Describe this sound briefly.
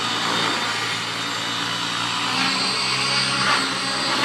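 Electric Thunder Tiger Raptor E700 RC helicopter spooling up.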